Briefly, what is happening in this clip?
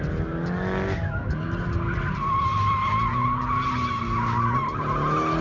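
LS1 V8-swapped Nissan 240SX (S13) drifting.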